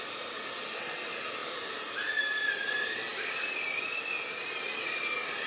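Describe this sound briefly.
Handheld hair dryer blowing steadily.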